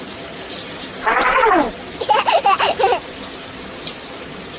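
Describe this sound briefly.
Toy fire truck's ladder hose spraying a thin jet of water onto a paint tray, a steady hiss of spray.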